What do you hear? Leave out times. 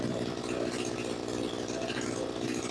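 Small two-stroke brush-cutter engine running.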